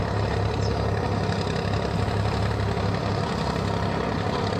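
Tractor engine running steadily as it pulls a plough through the field, a constant low hum.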